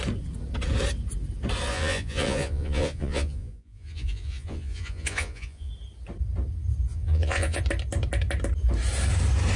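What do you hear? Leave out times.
Fingers rubbing and scratching over the paper cone of a Yamaha NS-1000M woofer, a run of soft, irregular scrapes.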